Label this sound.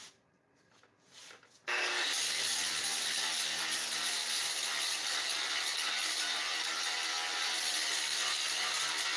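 angle grinder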